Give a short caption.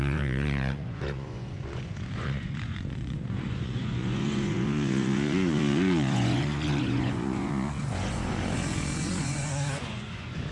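Motocross bike engines revving on the track, their pitch swinging quickly up and down with the throttle in several waves as bikes come through.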